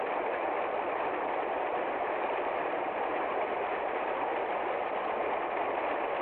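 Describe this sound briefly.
Shallow stream running over rocks, a steady, even rush of flowing water.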